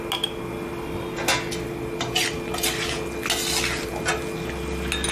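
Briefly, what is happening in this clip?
A steel ladle scraping and clinking against a steel kadai as chicken pieces are stirred, in irregular knocks.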